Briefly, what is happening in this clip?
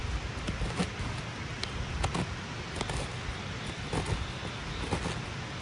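Knife blade scraping and gouging into dry, rotten wood, a series of faint, irregular short scrapes and crackles as the crumbly wood breaks away into shavings.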